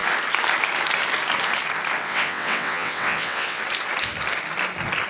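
Audience applauding, easing off a little near the end.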